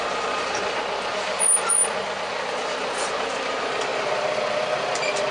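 Kubota 75 hp diesel tractor engine running steadily, heard from inside the closed cab. Two short high-pitched beeps come about one and a half seconds in.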